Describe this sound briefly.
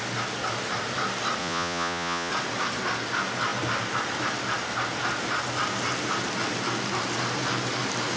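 Several model trains running around a layout at once: a steady whirring rattle of motors and wheels, with fast clicking over the rail joints.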